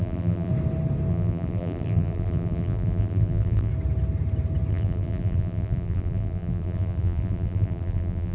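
Airliner cabin noise as the plane rolls along the ground after landing: a loud, steady low rumble from the engines and wheels, with a steady whine above it. A brief hiss sounds about two seconds in.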